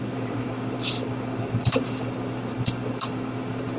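A few faint computer mouse clicks, about two seconds in and twice close together near the end, over near silence.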